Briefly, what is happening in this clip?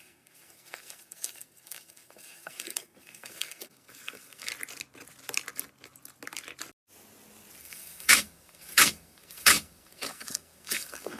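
Hands pressing, squeezing and kneading slime.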